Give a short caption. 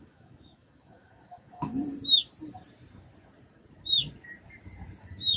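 A bird calling outside at dawn.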